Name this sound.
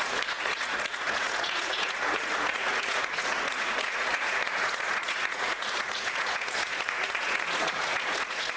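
audience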